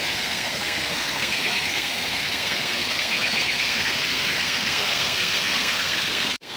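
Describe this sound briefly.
Small garden waterfall cascading over rocks into a pond: a steady rush of falling and splashing water.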